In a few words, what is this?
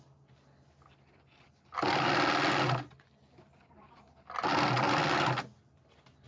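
sewing machine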